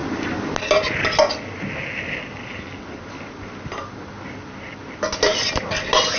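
A metal spoon clinking and scraping against a stainless steel pan and a glass baking dish as sauce is spooned out: one sharp clink about half a second in, a few lighter taps, a quiet stretch, then a run of scrapes and clinks near the end.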